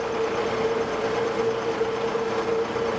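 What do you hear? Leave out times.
A few clicks and knocks from setting up a metal lathe.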